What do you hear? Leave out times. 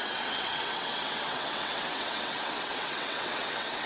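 Four Pratt & Whitney JT3D turbofans of a Boeing 707-320C running loud while the jet taxis: a high whine over a steady rush.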